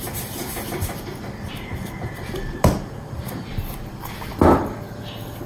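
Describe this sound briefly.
Hands rolling pieces of steamed-bun dough into balls, a soft rubbing and rustling.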